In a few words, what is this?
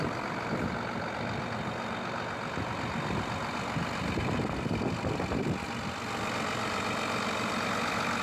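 tractor engine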